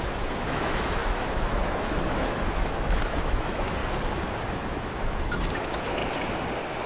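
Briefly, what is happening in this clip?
Surf washing and breaking against the rocks of a jetty, with wind buffeting the microphone as a steady low rumble.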